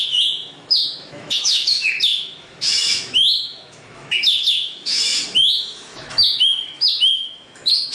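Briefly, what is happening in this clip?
Golden-fronted leafbird singing to call its flock.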